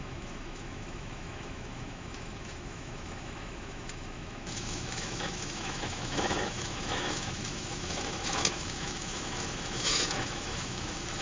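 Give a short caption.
Sauce-marinated Iberico pork and pork belly sizzling on a tabletop yakiniku grill as flames flare up through the wire grate, with sharp crackling pops.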